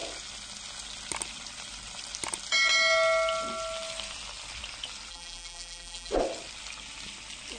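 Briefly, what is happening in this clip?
Fish steaks sizzling as they fry in oil in an iron pan, a steady hiss.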